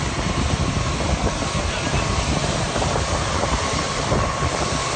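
Motorboat under way: a loud, steady rumble of engine and water noise, with irregular knocks and wind buffeting the microphone.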